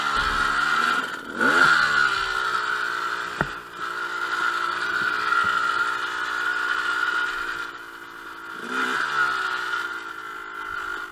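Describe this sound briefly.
Dirt bike engine revving up and down while riding, its pitch rising and falling repeatedly, with clatter and a few sharp knocks from the bike over rough ground.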